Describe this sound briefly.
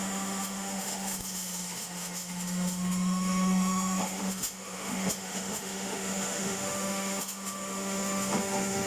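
A 400-watt electric juicer's motor runs steadily with a hum while pomegranate arils are pushed down its feed chute. The hum shifts slightly in pitch now and then, with scattered clicks over it.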